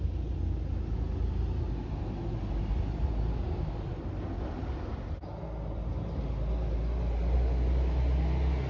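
Diesel city buses and street traffic running past. Their low engine rumble grows heavier in the second half as a bus runs close by.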